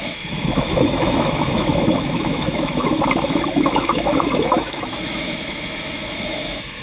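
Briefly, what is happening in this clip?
Scuba regulator breathing underwater.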